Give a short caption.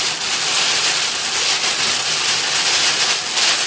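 Heavy rain pouring onto the windshield and roof, heard from inside a car's cabin, with the tyres running through water on the road.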